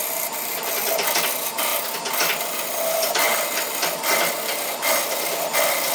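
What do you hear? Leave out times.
Turning tool cutting a spinning glued-up segmented wood blank on a lathe: a continuous rasping scrape packed with rapid clicks as chips fly off.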